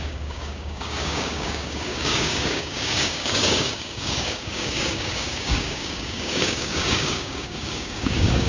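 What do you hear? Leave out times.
Irregular rustling and knocking of items and bags being handled and moved about.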